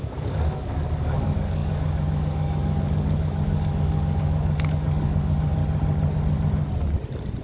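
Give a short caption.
A fishing boat's engine running steadily under wind buffeting the microphone.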